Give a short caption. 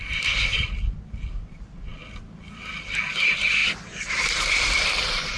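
Spinning reel in use during a cast and slow retrieve, its handle and gears giving a scratchy whirr in two spells.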